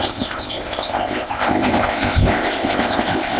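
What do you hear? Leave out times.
Water swishing and splashing around the legs of people wading through shallow water.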